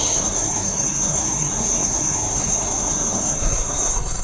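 Steady, high-pitched insect chorus, with a heavy low rumble that swells loud about three and a half seconds in.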